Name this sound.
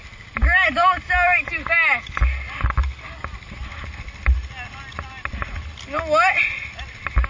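voice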